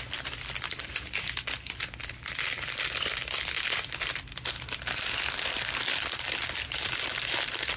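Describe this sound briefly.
Small clear plastic packets of diamond-painting drills being handled close to the microphone, giving a continuous crinkling of thin plastic.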